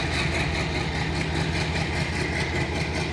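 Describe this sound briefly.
Indian Railways WDM-3D diesel-electric locomotive running as it hauls a passenger train out along the platform, a steady engine hum.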